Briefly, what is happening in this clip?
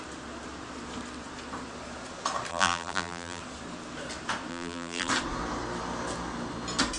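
Scattered metal clanks and knocks from a hanging deer carcass's hook and trolley being pushed along an overhead meat rail, over a steady low hum.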